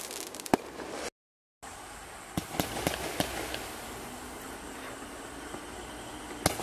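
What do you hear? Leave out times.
Illuminati Fireworks Dysfunctional Series 500-gram, 15-shot consumer fireworks cakes firing shot after shot.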